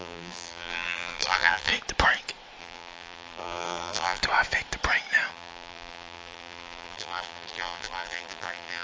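Hushed, whispered talk between two people in two short stretches, the first about half a second in and the second about three and a half seconds in, with a few sharp clicks among the words.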